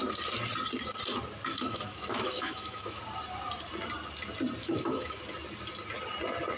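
Spatula stirring thick tomato masala in a pressure cooker pot: faint, scattered wet squelches and light scrapes, ending about four and a half seconds in.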